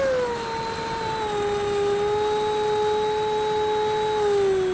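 Freewing Avanti's 80 mm electric ducted fan whining, its pitch stepping down as the throttle comes back about half a second in, holding steady, then falling again near the end.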